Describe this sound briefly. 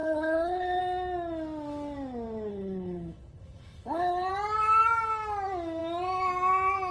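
Two angry male cats in a pre-fight standoff, caterwauling with long, drawn-out threat yowls.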